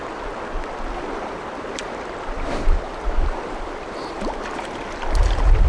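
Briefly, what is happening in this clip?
River water running steadily, an even rush of current.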